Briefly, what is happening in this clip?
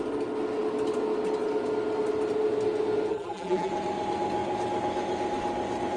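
OO gauge model trains running round the layout: a steady whirring whine from the locomotives' motors with the rattle of wheels on track.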